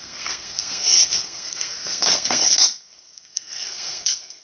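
A marker scribbling on paper in short, uneven, scratchy strokes, which stop about three seconds in; a single sharp tap follows near the end.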